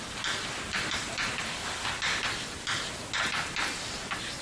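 Chalk tapping and scratching on a blackboard as words are written: a dozen or so short, sharp clicks at irregular spacing, about two or three a second.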